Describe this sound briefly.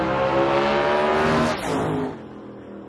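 Drag race car engines idling loud and rough at the starting line.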